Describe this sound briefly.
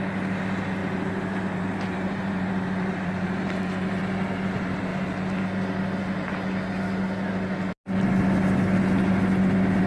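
Engine of a Wise boat travel lift running steadily as it drives along carrying a boat in its slings.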